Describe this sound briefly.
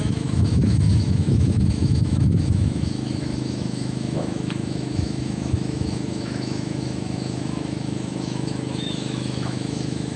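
Two shots from a PCP T-Rex 5.5 mm pre-charged pneumatic air rifle firing 20-grain (1.30 g) slugs: each a single sharp report.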